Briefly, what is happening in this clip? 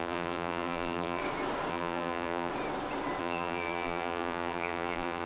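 Outdoor riverside ambience.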